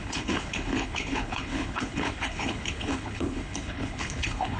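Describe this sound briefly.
Close-miked eating sounds: sea snails sucked from their shells and chewed, with many sharp, irregular wet clicks and smacks.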